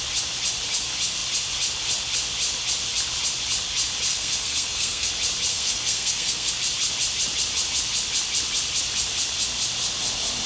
淡水海關碼頭, New Taipei City - Facing the river
At the quayside, Cicadas cry, The sound of the river, Traffic Sound
Zoom H2n MS+XY
New Taipei City, Taiwan